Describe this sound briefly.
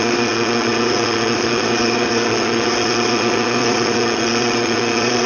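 A 1952 Shopsmith 10ER running steadily, its constant-speed 1725 RPM AC motor driving the factory speed changer and slow-speed reduction pulleys, with the headstock spindle turning at about 412 RPM. It is an even machine hum with several held tones.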